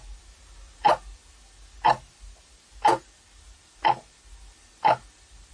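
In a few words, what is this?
clock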